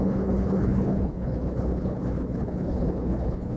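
Outrigger boat's engine running with a steady hum under rushing water and wind on the microphone; the hum's main note weakens slightly about a second in.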